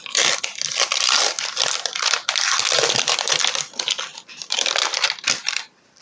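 Plastic chocolate-bar wrapper crinkling and tearing as it is peeled back by hand, in uneven bursts with a brief pause near the end.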